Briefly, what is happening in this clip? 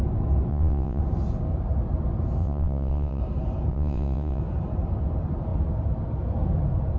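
Steady low road and engine rumble inside the cab of a moving pickup truck.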